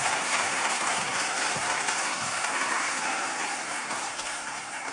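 Theater audience applauding, the applause dying away near the end.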